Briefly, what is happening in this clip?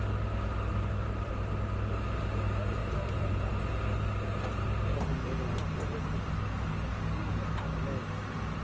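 Steady low drone of engines idling, with voices talking in the background.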